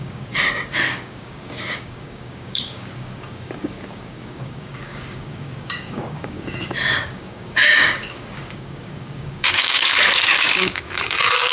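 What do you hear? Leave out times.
A young woman crying: sniffles, short gasping sobs and breaths, with capsules clinking as they are shaken out of a plastic pill bottle into her hand.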